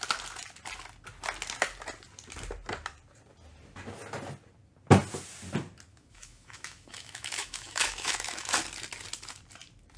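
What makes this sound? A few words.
card pack wrapper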